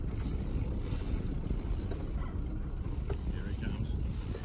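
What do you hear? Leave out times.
Steady low rumble of a sportfishing boat's engine running at sea, mixed with the rush of wind and water.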